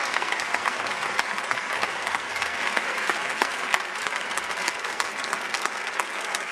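Audience applauding: many people clapping together, a dense steady patter that eases slightly toward the end.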